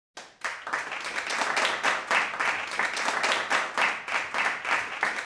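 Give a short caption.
Crowd applause.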